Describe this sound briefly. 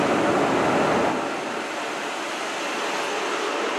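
Class 43 HST diesel power car pulling out under power.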